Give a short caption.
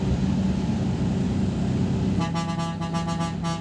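Bus's diesel engine running steadily at road speed, heard from inside the driver's cabin along with road noise.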